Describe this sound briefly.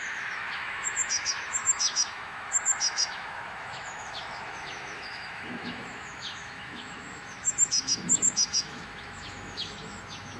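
Birds chirping in quick bursts of short, high, falling chirps, repeated many times over a steady background hiss.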